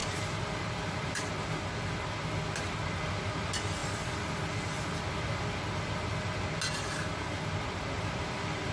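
Steady rushing noise of a stove flame on medium heat under a pot of coconut-milk stew at the boil. A few sharp clinks of the stirring spoon against the pot come through it as the stew is stirred so the coconut milk does not split.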